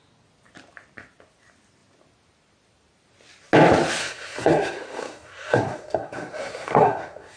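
Hand squeezing and working crumbly tapioca-starch (polvilho) dough in a plastic bowl: rough squishing and scraping strokes roughly once a second, starting suddenly about three and a half seconds in.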